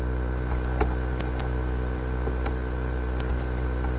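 Steady low electrical hum, with a few faint, sharp clicks scattered through it.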